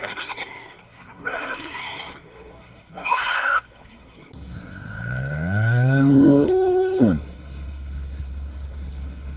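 Goats bleating three times, the third a high, quavering bleat. Then a cow gives one long moo that climbs in pitch and drops off sharply at the end.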